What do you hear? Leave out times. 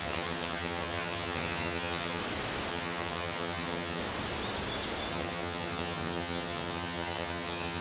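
Steady hiss of quiet woodland ambience.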